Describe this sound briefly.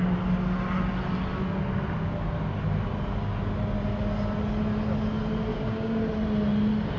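Airbus A350-1000's Rolls-Royce Trent XWB-97 turbofans at takeoff thrust as the jet rotates, lifts off and climbs away: a steady jet engine rumble with a low hum that creeps slightly up in pitch.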